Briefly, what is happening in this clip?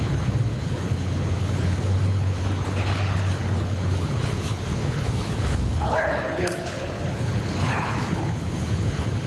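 Steady low rumble that swells and eases.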